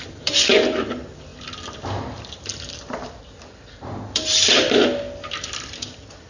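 A metal spatula scooping stir-fried spinach out of a steel wok, the cooking liquid dripping and splashing back into the pan. The two loudest scoops come about half a second in and at about four and a half seconds.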